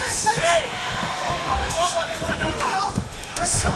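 Several dull thuds of kicks and punches landing on a kickboxer's body, about one a second, over shouting voices from the crowd and corners.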